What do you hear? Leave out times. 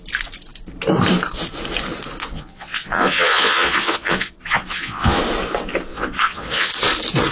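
Close-miked eating of spicy marinated raw crab (yangnyeom gejang): crunching bites and wet chewing on the sauce-coated crab, coming in several bursts with short pauses between.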